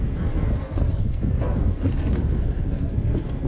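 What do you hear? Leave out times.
Wind buffeting the microphone of a camera carried on a moving bicycle, a steady low rumble with frequent short rattles and clicks from the bike over rough ground.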